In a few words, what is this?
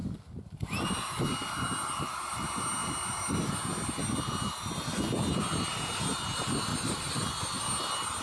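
air pump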